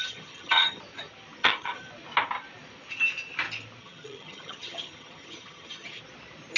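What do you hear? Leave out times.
Irregular clinks and clatter of dishes and metal kitchenware.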